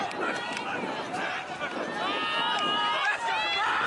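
Players and sideline spectators shouting across an open field, with several long drawn-out calls in the second half as the disc is thrown downfield.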